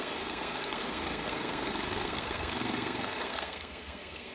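Domestic sewing machine running at speed, stitching a buttonhole with a fine, dense zigzag, then stopping about three and a half seconds in.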